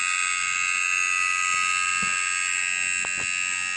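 A 1999 Maxtor 3.5-inch IDE hard drive giving off a steady high-pitched whine made of several tones, with two faint ticks partway through. The drive is struggling: it is at 100% usage while reading less than a kilobit a second.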